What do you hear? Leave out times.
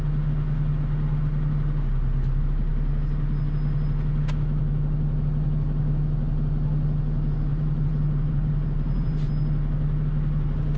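Diesel engine of a NefAZ 5299 city bus idling steadily while the bus stands, heard from inside the passenger cabin. The low hum is even.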